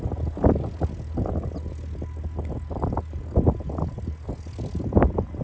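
Distant jet engine rumble of a four-engine Airbus A380 spooling up on its takeoff roll, a steady low drone under irregular gusty buffeting of wind on the microphone.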